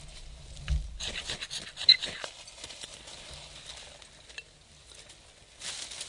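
Ferrocerium rod scraped with a striker, a couple of quick rasping strokes with a sharp click about two seconds in, throwing sparks that light a tuft of dryer lint. A brief rustle near the end.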